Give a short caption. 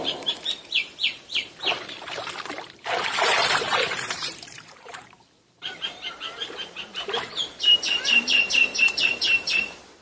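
A bird calling.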